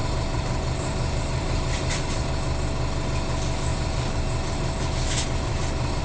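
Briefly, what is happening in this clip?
Alexander Dennis Enviro 350H hybrid bus heard from inside the passenger saloon while running.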